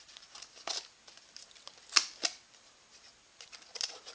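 Kitvision Splash action camera in its clear plastic housing being worked out of its cardboard box: a few quiet, short scrapes and clicks of plastic against card.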